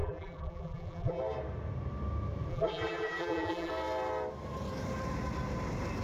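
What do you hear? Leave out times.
CSX diesel freight locomotive's multi-chime air horn sounding several long and short blasts for a grade crossing as the train approaches, over a low engine rumble that grows louder.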